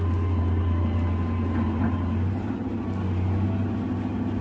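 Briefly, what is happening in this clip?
Hitachi EX200 excavator's diesel engine running steadily while the machine works, its note rising and falling with the hydraulic load as the repaired hydraulic pump is put under test.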